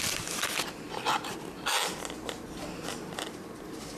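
Cardboard cake box and its packaging being handled on a table: several short rustles in the first second, another about two seconds in, then only faint handling noise.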